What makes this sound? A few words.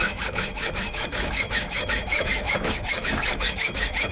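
hacksaw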